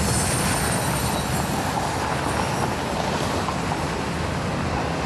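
Freight train rolling past: a steady rumble of wheels on rail, with a faint high-pitched ringing that fades out about halfway through.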